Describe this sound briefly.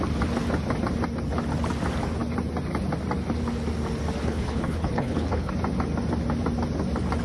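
Radio-controlled long-reach excavator running as it swings its boom and tracks across sand: a steady engine-like drone with fast, even rattling.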